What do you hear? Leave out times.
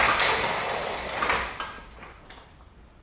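Knocks and metallic clatter from a hand tool worked against an office chair's parts.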